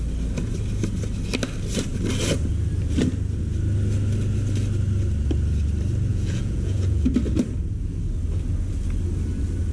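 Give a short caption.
A steady low rumble of a running motor or machinery.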